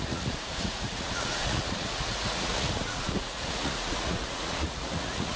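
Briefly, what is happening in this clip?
Wind buffeting the microphone in loud, uneven gusts over a steady rush of ocean surf.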